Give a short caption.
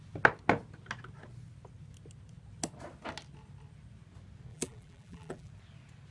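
Scattered sharp clicks and taps of small hand tools, pliers and scissors, against a baseball and the metal cup that holds it while its seams are stitched by hand.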